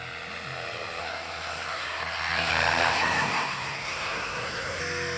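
Align T-Rex 500 radio-controlled model helicopter flying, its rotor and motor whine growing louder to a peak about three seconds in, the pitch shifting up and down as it moves, then holding steady.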